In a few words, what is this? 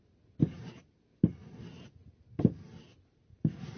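scraping wood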